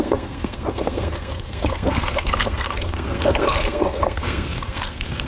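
Water sloshing, splashing and trickling in a plastic tub as hands swish a citrus tree's root ball through it to wash the soil off the roots. The splashes come unevenly, in small bursts.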